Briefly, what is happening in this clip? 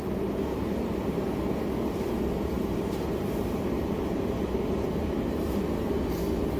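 Helsinki tram rolling slowly along street track, heard from inside the car: a steady low rumble of wheels on rails and running gear.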